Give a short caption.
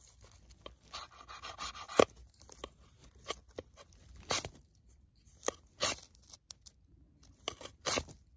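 A large bushcraft knife working dry wood for fire-lighting. A run of sharp knocks comes first.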